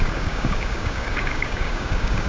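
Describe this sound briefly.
Shallow seawater lapping and sloshing against a camera held at the surface, with irregular low knocks.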